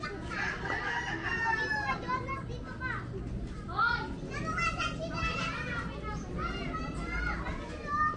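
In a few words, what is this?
children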